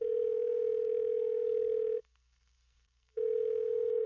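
One short touch-tone keypad beep, then a telephone ringback tone: two long steady rings of about two seconds each, with a pause of about a second between them, as a call rings out.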